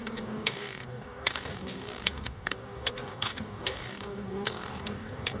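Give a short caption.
A swarm of black flies buzzing close around the microphone, a steady wavering drone with several pitches at once.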